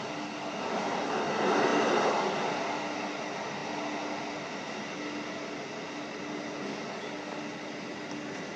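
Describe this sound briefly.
711-series electric multiple unit running along the line, heard from inside the driver's cab.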